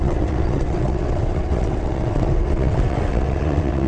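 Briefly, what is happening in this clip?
Engine and road noise heard from inside a moving car on a rough road: a steady low rumble with a constant engine hum.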